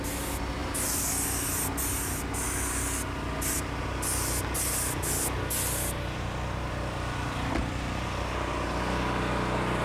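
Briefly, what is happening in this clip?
Compressed-air detail gun spraying a diluted dressing (Aquagloss 1:1) at about 45 psi.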